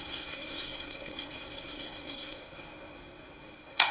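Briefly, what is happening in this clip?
Sesame seeds sprinkled over broccoli in a bowl.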